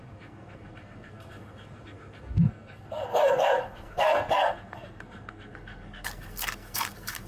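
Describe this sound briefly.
A dog panting rapidly.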